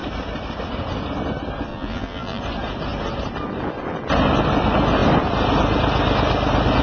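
Ryan Navion B's six-cylinder Lycoming engine and propeller running as the plane taxis. The noise builds gradually, then jumps suddenly louder about four and a half seconds in.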